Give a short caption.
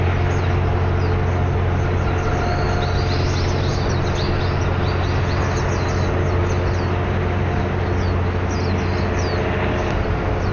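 Steady low engine drone with a constant hum.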